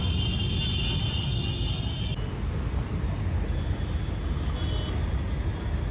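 Road traffic noise: the steady rumble of cars and motorcycles crawling in congested traffic. A high steady ringing stops abruptly about two seconds in, where the footage cuts.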